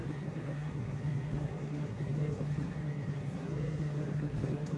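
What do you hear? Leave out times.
Lift running: a steady low hum and rumble, with a few faint clicks and knocks over it.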